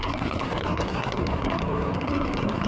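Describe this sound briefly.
Heavy snowfall in a forest: a steady soft hiss with many small, scattered ticks and taps of wet snow landing.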